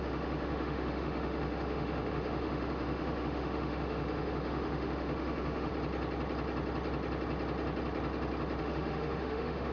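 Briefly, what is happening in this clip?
Mitsubishi Fuso Aero Star (QKG-MP38FK) city bus's six-cylinder diesel engine idling steadily, with an even low hum.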